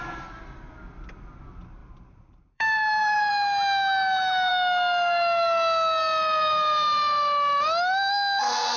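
Fire truck sirens: first a siren wailing up and down over road noise, then, after a sudden cut, a loud siren slowly falling in pitch for about five seconds before winding back up. Near the end a loud horn blast sounds over it.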